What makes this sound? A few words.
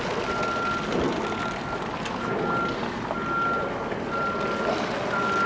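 reversing alarm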